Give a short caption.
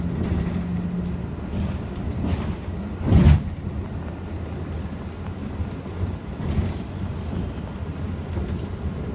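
Cabin sound of an Iveco Urbanway 18 Hybrid articulated bus on the move: a steady low hum of the drivetrain and road, with scattered clicks and rattles.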